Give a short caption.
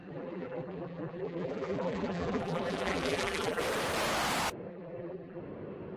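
Military jets taking off one after another, joined by abrupt cuts.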